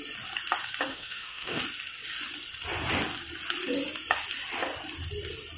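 Egg fried rice sizzling in a non-stick pan as a spatula stirs and tosses it, with a few sharp taps and scrapes of the spatula against the pan.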